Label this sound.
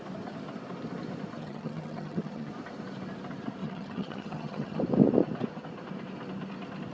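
heavy machinery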